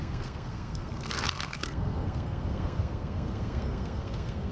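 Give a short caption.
Steady wind rumble on the microphone over sea surf, with a few short crackles and crunches.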